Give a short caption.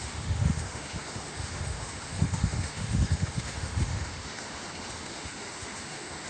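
Steady rushing of running water.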